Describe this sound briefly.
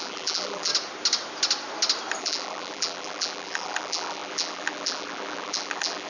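Perched hummingbird singing.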